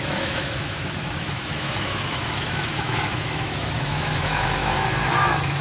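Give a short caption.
A vehicle's engine running with a steady low hum, heard from inside its cab, with street traffic around it.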